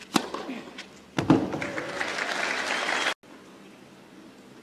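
A tennis ball struck once on the serve, then about a second later a crowd applauding, which breaks off suddenly about three seconds in.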